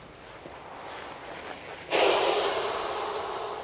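A person breathing out close to the microphone: a soft hiss that starts suddenly about two seconds in and fades away over the next two seconds.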